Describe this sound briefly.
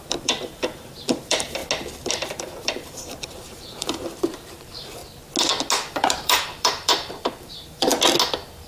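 Irregular small clicks and taps from hands working a screw-type hose clamp and rubber intake boot onto a motorcycle carburetor.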